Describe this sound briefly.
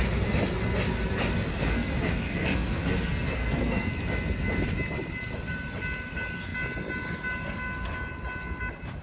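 Freight cars of a slow local freight train rolling past, steel wheels squealing and clattering on the rails.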